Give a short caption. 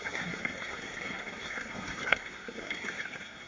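Scuba diver breathing through a regulator, heard underwater: bubbly exhalations.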